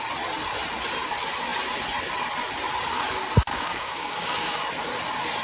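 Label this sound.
background noise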